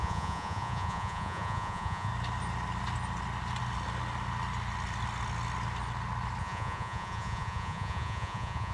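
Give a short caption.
Engine running steadily at constant speed: an even low drone with a faint whine above it.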